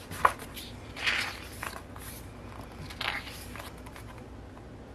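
Pages of an album photobook being turned by hand. A sharp tap comes about half a second in, then two soft paper swishes about two seconds apart.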